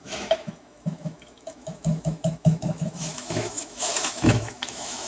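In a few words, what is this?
tapping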